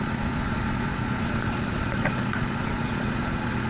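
Steady low mechanical hum, with a few faint ticks as trading cards are handled.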